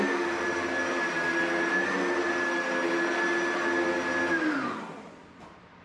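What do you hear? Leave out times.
Vacuum cleaner motor running with a steady whine.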